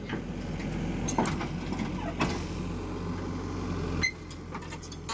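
XCMG XE140i crawler excavator's diesel engine running with a steady hum, with a few scattered knocks and clanks. The hum eases slightly about three and a half seconds in.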